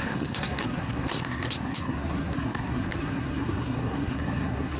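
A vehicle engine idling steadily, with a few light clicks and knocks in the first two seconds.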